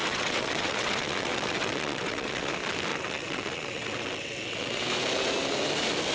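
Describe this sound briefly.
Honda CBR954RR sportbike's inline-four engine under heavy wind rush on the microphone at track speed.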